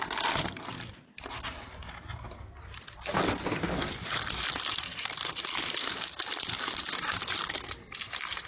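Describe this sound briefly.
Gold foil wrapper of a trading-card pack crinkling and tearing as it is pulled open by hand: a dense run of crackles with a few short pauses.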